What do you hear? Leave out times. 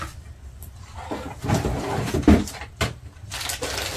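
Plastic wrapping on a vacuum-dryer hose crinkling and rustling as the hose is handled and unwrapped.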